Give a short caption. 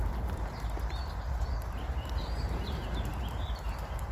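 Breath blown steadily into a smouldering tinder bundle to bring it to flame, with a few faint ticks and birds chirping in the background.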